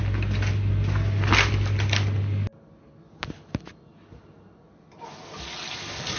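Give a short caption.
Dishwasher starting its cycle.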